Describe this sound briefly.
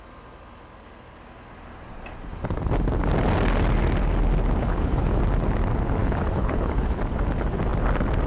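2001 Trane XE1000 Weathertron 5-ton heat pump condensing unit running in cooling mode, a steady hum of compressor and outdoor fan.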